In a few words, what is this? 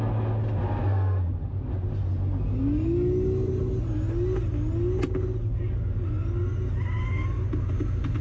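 car engine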